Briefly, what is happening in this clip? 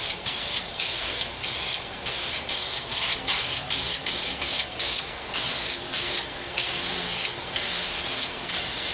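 Aerosol can of Deft lacquer spraying in many short hissing bursts, with some longer sprays mixed in.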